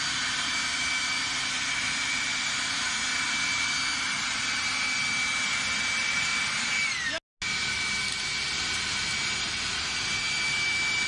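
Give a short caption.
Makita UB1102Z 600 W corded electric blower running at speed: a steady high whine over a rush of air.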